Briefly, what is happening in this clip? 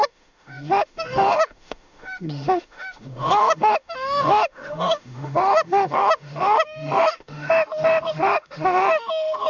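Hand-held goose call blown hard and fast.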